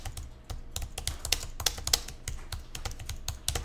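Computer keyboard keys tapped in quick, uneven succession as a line of text is typed.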